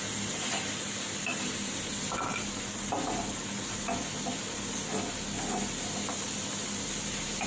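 Hot oil sizzling in a wok as fried potato strips are lifted out with a metal spoon, the spoon clinking and scraping lightly against the pan every second or so.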